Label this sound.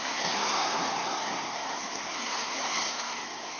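ambient noise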